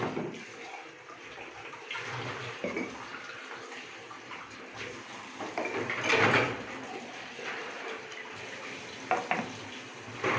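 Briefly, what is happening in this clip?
Tap water running into a kitchen sink while dishes are washed by hand, with repeated clinks and knocks of steel pots and plates.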